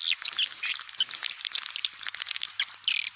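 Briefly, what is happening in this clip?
Swiftlets chirping and twittering in a dense, unbroken chorus. It is a swiftlet lure call (suara panggil walet), the kind played in swiftlet houses to draw the birds in to roost and nest.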